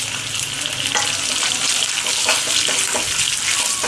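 Hot oil sizzling and crackling in a small tempering ladle with mustard seeds, dals, chillies, curry leaves and turmeric. A spoon stirs it, with a few light clicks against the pan.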